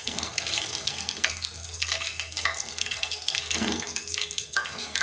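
Hot oil sizzling and bubbling around chicken pieces deep-frying in a pan, with a few light knocks from a wire-mesh skimmer lifting the pieces out.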